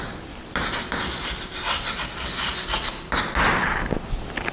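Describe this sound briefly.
Chalk writing on a chalkboard: short scratchy strokes with occasional sharp taps as the chalk meets the board.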